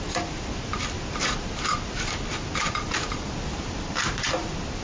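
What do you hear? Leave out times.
Butter knife spreading butter on slices of bread on a ceramic plate.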